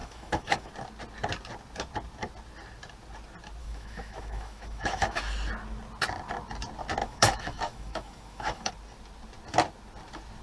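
Small nail scissors snipping at a doll box's plastic and card packaging: an uneven run of sharp clicks and snips. A woman starts singing near the end.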